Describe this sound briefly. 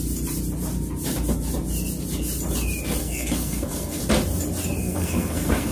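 Cloth rubbing over a glass cabinet door, wiping off a coat of dried powder paste to polish the glass.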